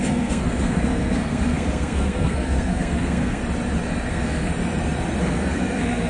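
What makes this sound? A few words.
freight train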